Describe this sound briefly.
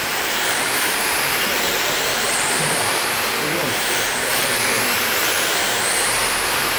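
1/10-scale electric RC sprint cars racing on a dirt oval: a high-pitched motor whine that rises and falls over and over as the cars lap, over a steady hiss of tyres and track noise.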